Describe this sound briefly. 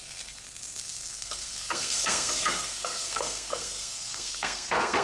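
Butter melting and sizzling in a hot pot. It is pushed around with a wooden spatula that taps and scrapes the pan.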